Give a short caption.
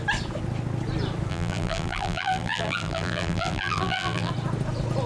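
Dog barking.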